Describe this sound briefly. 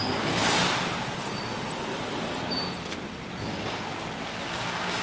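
Busy city road traffic: engines and tyres of passing jeepneys, tricycles and other vehicles, with faint voices in the background.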